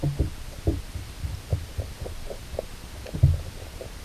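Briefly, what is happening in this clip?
Creek water heard underwater through a camera's waterproof housing: a muffled low rumble with irregular soft knocks.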